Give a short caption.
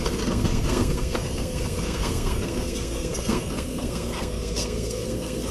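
JCB tracked excavator's diesel engine and hydraulics running steadily under load as it works a load of earth into a tipper truck, with a steady hum throughout. Several sharp knocks and clanks.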